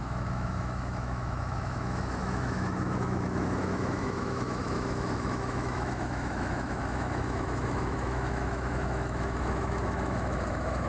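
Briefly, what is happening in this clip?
John Deere 330 combine harvester running steadily, its engine and machinery giving a constant hum.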